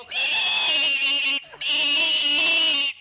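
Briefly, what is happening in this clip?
Young white pig squealing loudly and without let-up while held in a person's arms. About ten long, shrill squeals, each broken off by a short breath.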